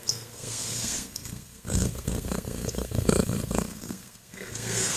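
Torbie domestic cat purring faintly while having her tummy tickled. The purr comes in stretches of a second or two, with short breaks between breaths.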